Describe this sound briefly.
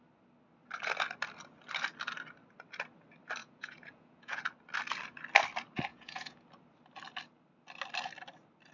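Hard plastic Plarail 700 series Shinkansen toy train cars handled by hand: irregular clicks, clatters and scrapes as the cars are lifted apart and turned over.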